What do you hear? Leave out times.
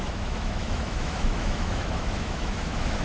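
Small sea waves breaking and washing up onto a sandy beach.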